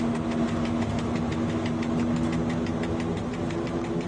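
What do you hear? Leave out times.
Cab running noise of an FS E.656 electric locomotive under way.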